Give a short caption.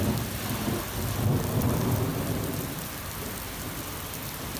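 Heavy rain falling steadily on a wet road and paving.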